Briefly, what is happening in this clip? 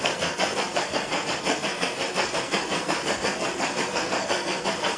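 Oil-fired steam locomotive under way, its exhaust chuffing in a fast, steady rhythm.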